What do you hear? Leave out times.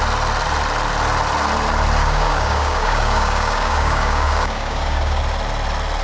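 Piston engine of an F4U-4 Corsair, a Pratt & Whitney R-2800 radial, heard from inside the cockpit in flight: a steady, pulsing low drone under rushing air.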